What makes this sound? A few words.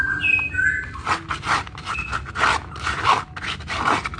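brush scraping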